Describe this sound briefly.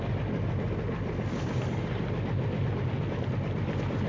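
Sea-Doo personal watercraft running steadily under way, with scattered light ticks over the engine and water noise.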